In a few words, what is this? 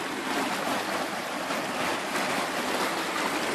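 creek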